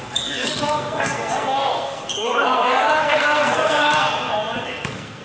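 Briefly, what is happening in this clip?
Players and people on the bench calling out and shouting during play, with a basketball being dribbled on the court floor, its bounces coming as sharp knocks among the voices.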